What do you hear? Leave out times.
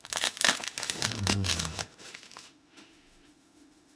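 Foil wrapper of a basketball trading card pack crinkling and crumpling as the cards are pulled out and the wrapper is thrown aside.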